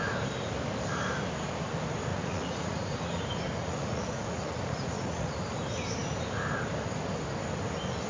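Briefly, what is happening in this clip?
Steady high-pitched drone of insects in woodland.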